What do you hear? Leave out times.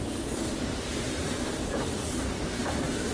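Narrow-gauge steam train carriage running along the track, heard at its open doorway: a steady rumble and rush of wheels on rails, with a few sharp clicks over the rail joints.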